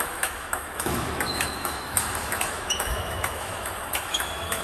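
Table tennis balls being struck by paddles and bouncing on tables in several rallies at once: a dense, irregular stream of sharp clicks and short pings.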